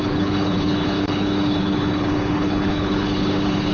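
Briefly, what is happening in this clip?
HOMAG CENTATEQ CNC machining centre running while it machines a cabinet panel: a steady, unbroken machine hum with a constant high whine over it.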